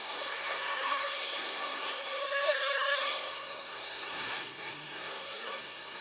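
Small nitro glow-fuel two-stroke engines of 1/8-scale off-road racing buggies buzzing at high revs. Their pitch rises and falls as the throttle is worked, and the sound is loudest about two and a half seconds in.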